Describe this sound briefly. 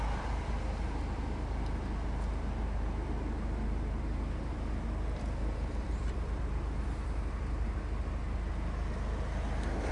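Mazda MX-5 NC's four-cylinder engine idling with the top down while the car waits at a junction. Other cars pass by several times, each rising and fading.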